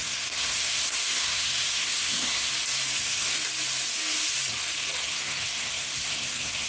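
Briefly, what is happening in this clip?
Cabbage and chicken sizzling in a frying pan over medium-high heat while being stirred, a steady frying hiss.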